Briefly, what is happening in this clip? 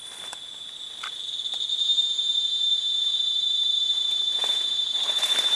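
Insect drone in the rainforest canopy.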